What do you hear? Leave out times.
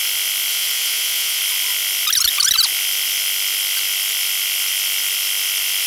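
SMACO portable high-pressure electric compressor running as it tops off a PCP air rifle.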